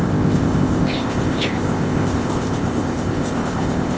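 Oil pastel stick rubbing back and forth on paper, a faint steady scratching.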